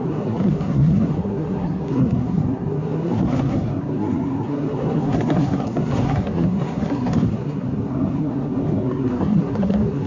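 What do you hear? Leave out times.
Engine and road noise inside a moving medium-size route bus, a steady hum with occasional knocks and rattles from the body.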